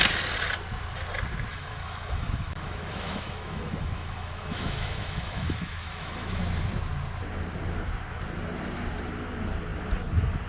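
Air tool hissing in three bursts as it spins out inlet manifold bolts: a short burst at the start, a brief one about two and a half seconds in, and a longer one of about two seconds midway, over a steady low hum.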